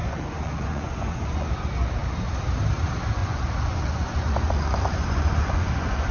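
Street traffic: cars and a city bus passing close by, a steady low rumble that grows a little louder in the second half.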